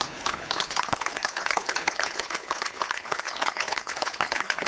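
Applause: many hands clapping at once in a dense, uneven patter.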